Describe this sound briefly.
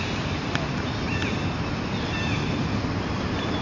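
Outdoor ambience.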